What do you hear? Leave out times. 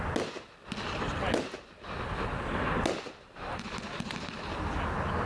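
A 20-shot 500-gram consumer fireworks cake (Red Apple Fireworks 'Pagoda') firing shot after shot.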